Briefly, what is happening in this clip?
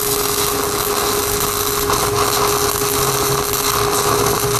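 Stick-welding arc from a 6010 electrode crackling and hissing steadily through a root pass on an open-root plate joint, with a steady hum underneath.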